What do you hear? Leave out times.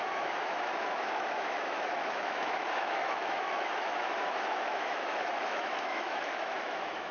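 Football stadium crowd cheering and applauding after a goal: a steady, dense wash of many voices and clapping.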